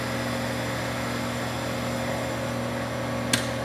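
American Turnmaster ATV-618-TR toolroom lathe running, spindle turning and power cross slide feeding out: a steady electric hum with several held tones. Two sharp clicks come near the end as the feed control is switched to reverse the cross slide.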